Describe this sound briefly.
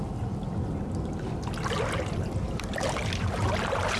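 Water sloshing and splashing as a person wades through shallow floodwater.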